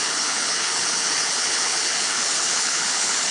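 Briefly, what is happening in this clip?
Tower grain dryer's fan running with a loud, steady, hissing noise while drying corn.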